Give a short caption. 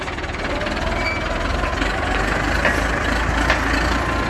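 IMT 577 DV tractor's diesel engine running steadily under load as it pulls a three-shank subsoiler deep through the ground. It grows louder as the tractor comes closer.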